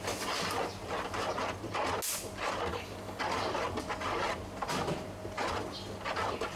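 Wooden spoon stirring thick, foamy homemade dish soap in a plastic basin, swishing through the liquid and rubbing against the tub in repeated strokes, with one sharp tick about one and a half seconds in. The stirring works in table salt to thicken the soap.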